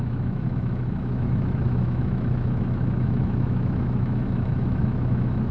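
Vehicle engine idling, a steady low hum that does not change.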